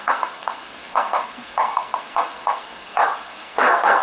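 Chalk on a blackboard while writing: a dozen or so short, irregular taps and strokes, the last ones the loudest.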